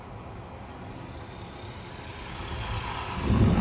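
Electric 450-size RC helicopter coming down in an autorotation: the rotor blades' whoosh grows louder as it nears and flares for landing, with a thin high whine slowly falling in pitch as the head speed bleeds off. Low rumbling buffeting builds in the last second as it reaches the ground.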